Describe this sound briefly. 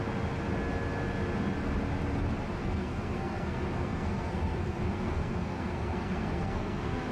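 Steady running noise heard inside a moving trolleybus.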